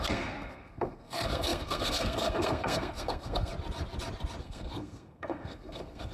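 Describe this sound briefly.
Hand file scraping back and forth over the edge of a moulded HDPE plastic piece, smoothing the rough edges, in runs of quick strokes broken by short pauses.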